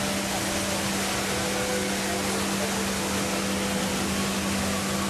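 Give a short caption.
The HSBC Rain Vortex indoor waterfall pouring down in a steady, loud rush of falling water, with a steady low hum underneath.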